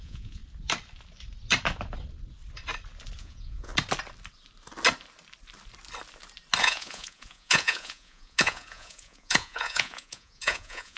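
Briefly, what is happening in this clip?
Pickaxe striking hard, stony ground again and again in irregular strokes, with loose stones clinking and clattering as they are broken out and moved.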